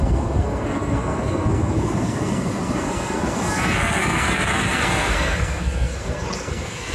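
D&S IQ Soft Touch 2.0 automatic car wash heard from inside the car: a steady low rumble of the wash running over the car. About three and a half seconds in, a hissing spray sweeps across the foam-covered windshield for about two seconds.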